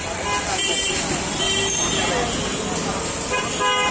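Busy street din of traffic and background voices, with short vehicle horn toots about a second in, near the two-second mark and just before the end.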